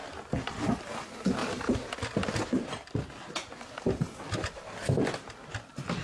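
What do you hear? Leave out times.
Footsteps climbing bare wooden stairs and crossing wooden attic floorboards.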